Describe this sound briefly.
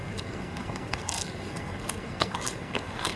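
Close-up chewing of crusty sourdough bread topped with sardines.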